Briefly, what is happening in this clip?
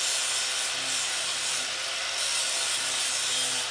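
Corded electric angle grinder with an abrasive disc grinding spot-weld bumps off a generator's steel frame: a steady motor whine over a dense grinding hiss.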